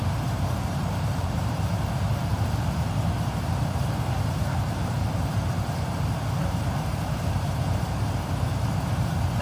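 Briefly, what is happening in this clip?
Steady low background rumble, even throughout, with no distinct knocks or other events.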